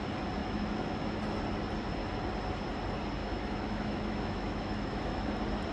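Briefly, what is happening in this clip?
Deutsche Bahn ICE high-speed train standing at the platform, its on-board equipment running with a steady noise and a constant high whine.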